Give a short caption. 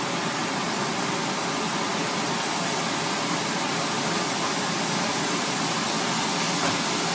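Steady rushing background noise, even and unbroken.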